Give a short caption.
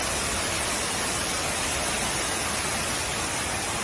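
Floodwater rushing down a flight of stairs and across a tiled floor.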